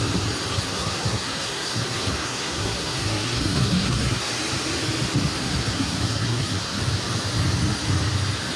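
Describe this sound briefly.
Shark Navigator Lift-Away Professional upright vacuum cleaner running steadily while pushed back and forth over a bare hardwood floor, with an uneven low rumble that swells and fades as it moves.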